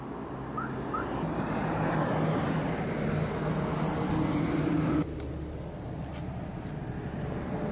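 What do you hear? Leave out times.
Road and engine noise heard inside a moving car's cabin on a highway.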